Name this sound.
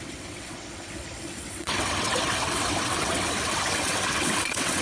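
stream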